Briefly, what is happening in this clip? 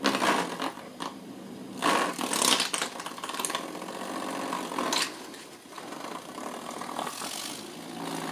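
Small black desk fan rattling as a Bengal cat paws and noses at it: short clattering bursts.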